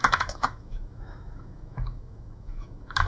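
Typing on a computer keyboard: a few clicks about half a second in, then a quick run of keystrokes in the last second as a line of code is entered.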